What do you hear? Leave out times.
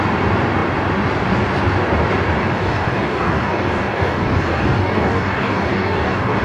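Loaded coal hopper cars rolling slowly around a curve on a climbing grade, their wheels squealing in several high tones against the rail over a steady rumble of wheels and cars.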